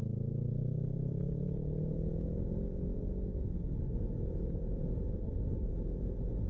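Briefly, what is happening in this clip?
Kawasaki Ninja 300's parallel-twin engine through a custom exhaust while riding.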